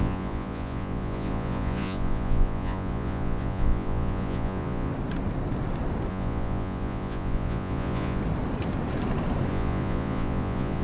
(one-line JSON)
{"title": "lancken-granitz: holunderbaum - the city, the country & me: elder tree", "date": "2013-03-08 17:52:00", "description": "same tree next day\nthe city, the country & me: march 8, 2013", "latitude": "54.36", "longitude": "13.65", "altitude": "3", "timezone": "Europe/Berlin"}